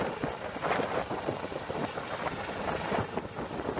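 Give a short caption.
Helicopter hovering low over the sea, its rotor and engine running loud and steady.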